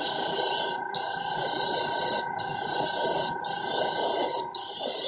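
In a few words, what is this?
airbrush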